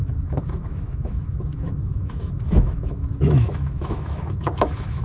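Scattered clicks and knocks of hands working on a headlight bulb and its plastic housing down inside an SUV's engine bay, with a sharp knock about two and a half seconds in and a short low sound dropping in pitch just after it. A steady low rumble runs underneath.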